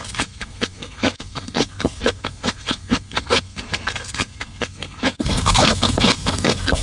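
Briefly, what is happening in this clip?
Close-miked eating.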